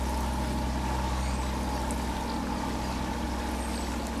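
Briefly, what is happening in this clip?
Water showering steadily from a watering can's rose onto lawn grass, over a steady low hum.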